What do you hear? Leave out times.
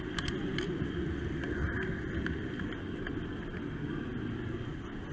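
Model train running on its track, heard from a camera riding on board: a steady rolling rumble of wheels and drive.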